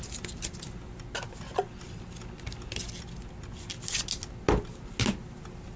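Trading cards and rigid plastic top loaders being handled: soft rustling with scattered small plastic clicks, then two sharp plastic clacks about half a second apart near the end.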